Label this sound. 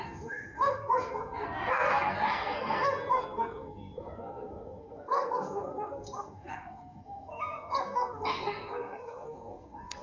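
dog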